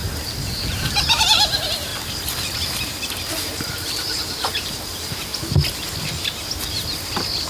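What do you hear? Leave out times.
Spotted hyena cubs whining.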